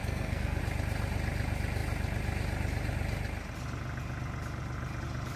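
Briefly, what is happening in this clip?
Kubota KL340 tractor's diesel engine running steadily under load.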